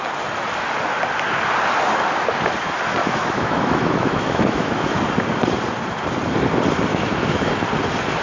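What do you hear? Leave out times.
Steady rush of road and wind noise from travelling in a moving vehicle at speed, with traffic around.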